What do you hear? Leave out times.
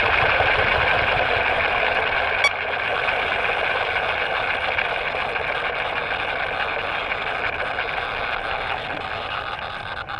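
Electric RC helicopter's rotor and motor whirring while the machine sits on the ground, slowly winding down and getting quieter.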